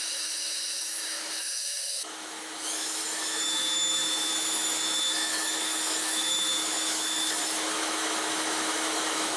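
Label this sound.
hammer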